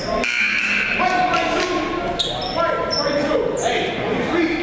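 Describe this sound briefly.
A basketball bouncing on a hardwood gym floor during play, under the voices of players and spectators echoing in a large hall.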